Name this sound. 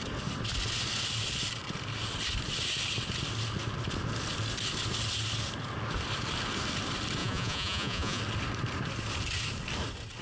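skis on snow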